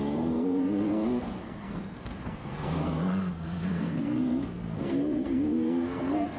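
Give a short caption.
Beta 300RR's two-stroke single-cylinder engine heard from on the bike, revving up and down again and again as the throttle is opened and closed through the turns and straights of a motocross track, with short drops in revs off the throttle.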